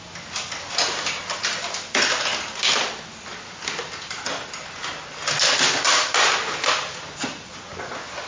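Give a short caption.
Hands working wires and a hard plastic body panel: irregular rustles, scrapes and clicks.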